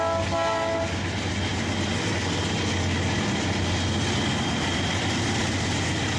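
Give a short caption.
Norfolk Southern diesel freight locomotives, a GE Dash 9-44CW among them, rumble past under power.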